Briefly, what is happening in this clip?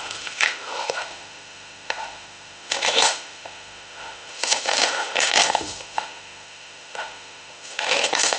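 Plastic retail packet crinkling as it is handled and torn open.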